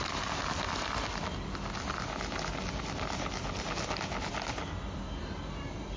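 Crinkly rustling noise, thick with small crackles, for about five seconds, then dropping away; a faint short kitten mew near the end.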